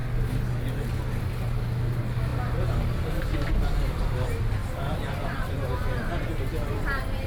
廣州街, Wanhua Dist., Taipei City - SoundWalk